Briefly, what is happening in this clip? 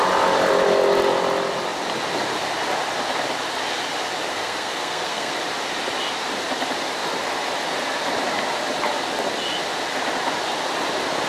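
Excavator diesel engine running at a distance over a steady background rush.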